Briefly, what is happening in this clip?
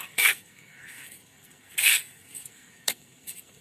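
Mason's trowel scraping and slapping cement-sand mortar onto the top of a brick course.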